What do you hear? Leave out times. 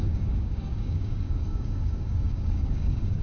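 Steady low road and tyre rumble heard inside a car's cabin while driving at highway speed.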